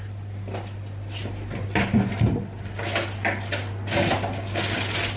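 An electric fan oven switched on, its fan motor setting up a steady low hum, under kitchen clatter of things being knocked and moved about in and around the fridge; the sharpest knock comes about halfway through.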